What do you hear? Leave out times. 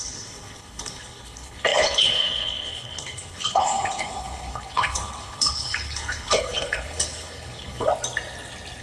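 Water drops plinking irregularly at varied pitches, each with a quick upward 'bloop' as it lands, played back through a hi-fi system's loudspeakers.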